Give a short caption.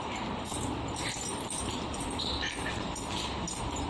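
Irregular light clicks and jingling, with a few brief high squeaks, over a steady background hum.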